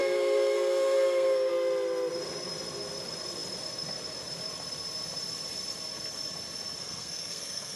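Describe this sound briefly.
Climax geared steam locomotive's chime whistle sounding several tones at once.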